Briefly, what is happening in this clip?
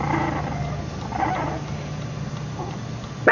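Chihuahua puppies barking.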